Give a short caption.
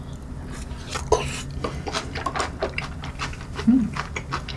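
Close-miked chewing of creamy pasta: soft, wet mouth sounds, with sharper clicks now and then.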